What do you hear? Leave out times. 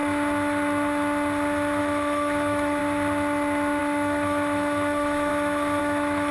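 HobbyKing Bixler RC plane's electric motor and pusher propeller running at steady throttle in flight, heard from a camera mounted on the plane.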